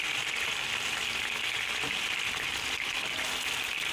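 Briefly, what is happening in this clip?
Mutton kofta kababs shallow-frying in hot oil in a pan.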